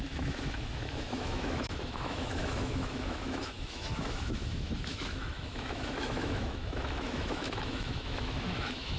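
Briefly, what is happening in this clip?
Wind rumbling on a riding mountain biker's camera microphone, mixed with mountain bike tyres rolling over a dirt and leaf-litter trail and the bike rattling and knocking over bumps.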